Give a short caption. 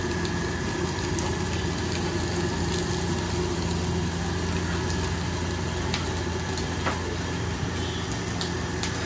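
Steady roar of a gas burner under a wok, with a constant low hum and faint frying sizzle, broken by a few light clicks.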